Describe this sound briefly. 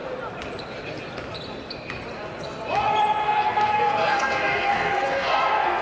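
Live basketball game sound in a large arena.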